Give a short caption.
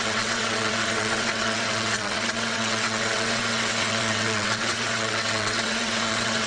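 Husqvarna 500-series battery blade edger running steadily, its electric motor whining over the hiss of the blade cutting the grass edge along a concrete sidewalk.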